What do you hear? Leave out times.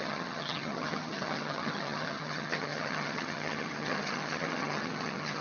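Steady rush and splash of moving water, with wind buffeting the microphone.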